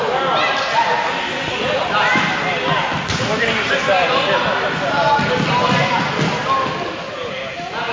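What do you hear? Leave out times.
Many children's voices chattering and calling over one another in a gymnasium, with balls thudding and bouncing on the hardwood floor.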